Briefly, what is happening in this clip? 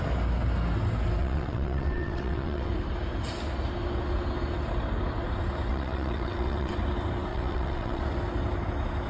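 Steady low roar of a large underground gas fire burning, with a faint steady hum underneath and no explosion.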